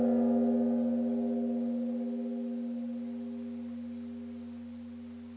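A struck metal instrument, a temple-style bell or gong, ringing out after a single stroke. Several steady tones fade slowly, with a slight waver in the tone.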